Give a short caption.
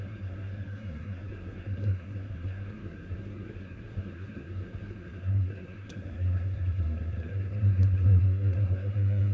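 A car driving slowly over a snow-covered street, heard from inside the cabin.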